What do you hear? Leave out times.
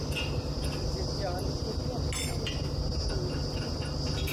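Steady low rumble of the truck-mounted drilling rig's engine idling, under a constant high-pitched buzz. A few sharp metallic clanks come from work at the bore casing.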